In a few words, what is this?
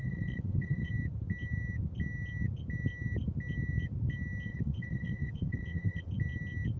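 parking sensor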